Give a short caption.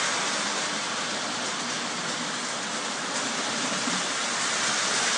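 Model trains running on the layout's track: a steady rolling roar of wheels and motors that swells and eases a little as they pass.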